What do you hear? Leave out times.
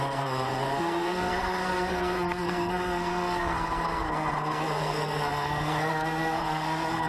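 Two-stroke racing kart engine at full race pace, heard onboard.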